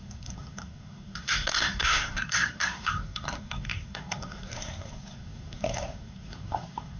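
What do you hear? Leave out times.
Canned sweetcorn being tipped out of its tin into a salad bowl.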